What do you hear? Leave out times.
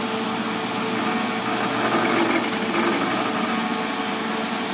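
Steady electromechanical hum from a hydraulic test bench while a proportional valve's solenoid is driven with no oil flowing.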